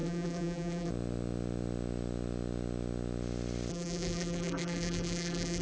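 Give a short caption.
Steady, unchanging low electrical buzz with many overtones.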